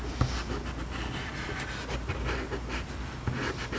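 Chalk stick scratching on construction paper in short, faint strokes as thick lines are drawn.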